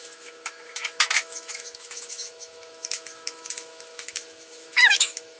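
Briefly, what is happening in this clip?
Hand ratchet and torque wrench clicking and knocking as bolts on an AC compressor housing are run down and torqued, with a few short squeaks.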